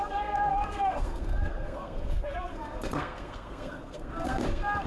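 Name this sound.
paintball marker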